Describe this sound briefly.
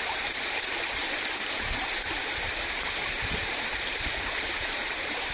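Shallow stream running over pebbles: a steady, even rush of water.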